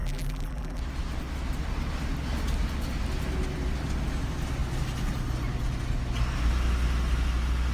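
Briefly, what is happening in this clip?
Bus engine running under way with tyre and road noise, heard from inside the cabin.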